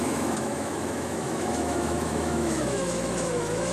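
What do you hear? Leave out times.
Engine of a yellow earthmoving machine, heard from the operator's seat.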